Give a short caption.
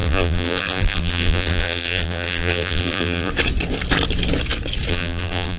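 Close-miked eating sounds: a person chewing and crunching food, with scraping, made up of many irregular short crackles.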